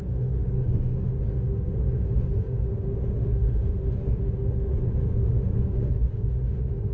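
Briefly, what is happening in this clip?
Class 232 'Ludmilla' diesel locomotive under way, heard from inside the driver's cab: a steady deep engine drone and running rumble with a constant hum.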